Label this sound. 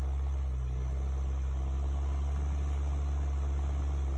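buggy engine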